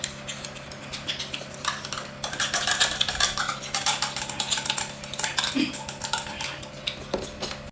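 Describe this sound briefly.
Chopsticks clicking and scraping against bowls, plates and a tin of chili sauce as food is served and eaten: a scatter of light, irregular taps, over a faint steady hum.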